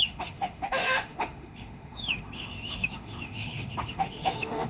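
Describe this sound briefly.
Domestic chickens clucking.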